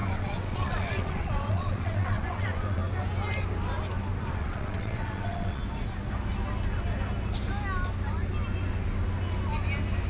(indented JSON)
{
  "title": "National Dr. Sun Yat-sen Memorial Hall - Holiday Plaza",
  "date": "2013-09-29 16:37:00",
  "description": "Holiday Plaza on the market with the crowd, Square crowd of tourists and participants from all over the protests of the public, Sony PCM D50 + Soundman OKM II",
  "latitude": "25.04",
  "longitude": "121.56",
  "altitude": "15",
  "timezone": "Asia/Taipei"
}